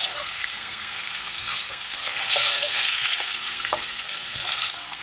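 Chicken livers sizzling as they fry in oil and ginger-garlic paste in a nonstick pan, stirred with a spatula, with a few sharper taps of the spatula against the pan.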